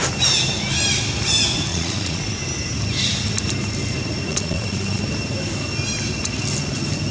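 Outdoor background of a steady low rumble and a steady high thin whine, with a quick run of short high chirping calls about half a second in and a few fainter ones later.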